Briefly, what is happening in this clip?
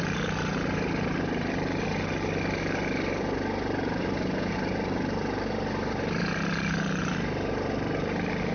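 Small 110 cc ATV engine running under throttle as it is ridden through mud.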